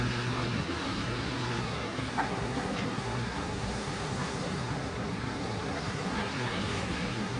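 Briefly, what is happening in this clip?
City street ambience.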